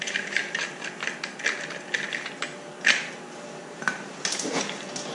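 Scattered small clicks and taps of an angle grinder being handled while its flap disc is changed for a grinding disc, with a sharper click about three seconds in.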